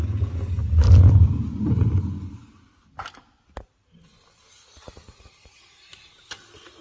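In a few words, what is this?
caulking gun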